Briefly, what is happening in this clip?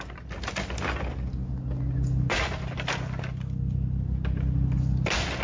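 Sledgehammer blows breaking apart a wooden doghouse.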